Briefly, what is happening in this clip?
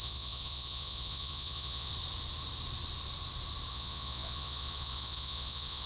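Chorus of Cassini 13-year periodical cicadas (Magicicada tredecassini).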